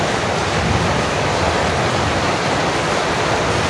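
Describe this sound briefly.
Heavy rain falling steadily: a constant, even hiss with no breaks.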